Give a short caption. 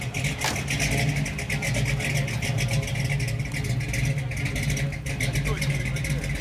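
Chevrolet Camaro engine idling steadily through its exhaust.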